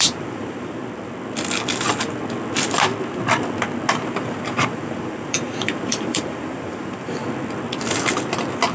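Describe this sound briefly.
Small metal clicks and taps of a stainless-steel folding camping utensil set being handled: the spoon, knife and fork pieces knock against and slot into the multi-tool handle.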